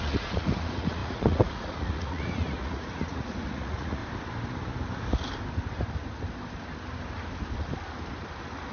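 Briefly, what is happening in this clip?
Road traffic going by on a busy street: a steady rush of car tyre and engine noise, louder as individual cars pass.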